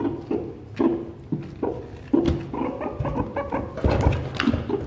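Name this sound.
meerkat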